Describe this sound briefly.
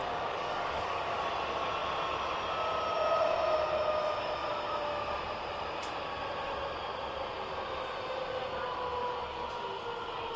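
Nagoya Municipal Subway N3000-series train heard from inside the car: steady running rumble with a motor whine that falls slowly in pitch as the train slows.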